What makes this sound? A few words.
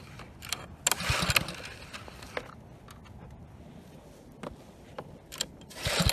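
small engine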